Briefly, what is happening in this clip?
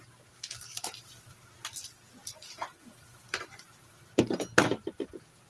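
Bubble-wrap packing and an aluminium-framed solar panel being handled: scattered crinkles, taps and clicks.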